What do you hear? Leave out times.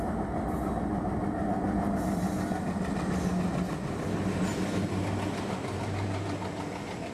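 ALCO-type WDM diesel locomotive passing at speed with a long passenger train.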